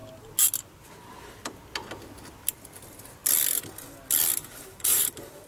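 Ratchet socket wrench clicking in several short bursts as it winds in a brake caliper bolt.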